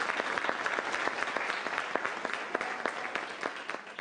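Audience applauding, many hands clapping together; it dies away near the end.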